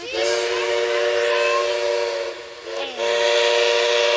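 Steam locomotive's chime whistle sounding two long blasts, a chord of several notes, each sliding up into the chord as it opens. The second blast begins about three seconds in, after a brief falling note in the gap.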